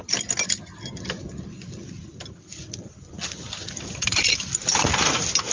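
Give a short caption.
Irregular rattling and clicking of small loose objects, like keys jangling.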